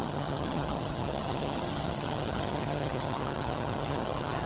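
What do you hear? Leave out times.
Steady rush of flowing creek water over a riffle.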